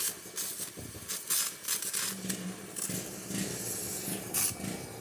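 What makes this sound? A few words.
gas torch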